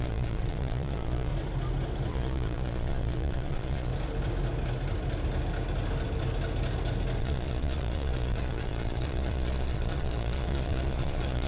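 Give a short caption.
Y-class diesel-electric locomotive's engine running steadily at low revs, a deep even rumble that grows slowly louder.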